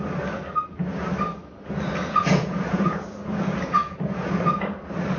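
Pilates reformer carriage rolling back and forth on its rails against two springs, pushed out and pulled in repeatedly in an even rhythm of swishing strokes.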